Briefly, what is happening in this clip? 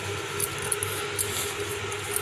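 Soft rustling and light scratching as salt is sprinkled by hand over chopped barhar (monkey fruit) pieces and raw spices in a steel bowl and spread with the fingers, with scattered faint ticks over a steady background hum.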